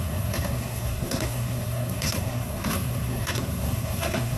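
Slow one-finger typing on a Commodore 64 keyboard: about six separate key clicks, evenly spaced, over a steady low hum.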